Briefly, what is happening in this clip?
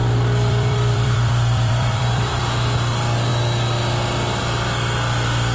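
Commercial refrigeration compressor rack running: a steady, loud machine hum with an even hiss over it, constant throughout.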